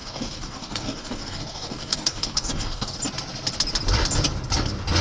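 Carbureted Ford pickup engine cranking over on the starter in a cold start with the choke closed, then catching near the end and beginning to run.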